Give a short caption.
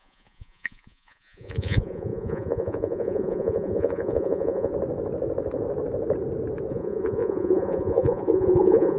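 Underwater sound picked up through a camera's waterproof housing: muffled rushing and gurgling of water around a swimming snorkeler.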